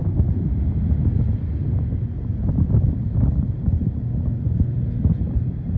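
Intermodal freight train of trailers on flatcars rolling past: a steady low rumble of steel wheels on the rails, with wind buffeting the microphone.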